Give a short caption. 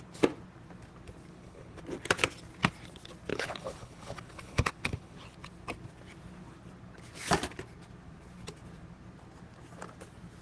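Cardboard CPU retail box and the stock Intel heatsink cooler being handled and unpacked: scattered sharp clicks, taps and short rustles of cardboard and plastic.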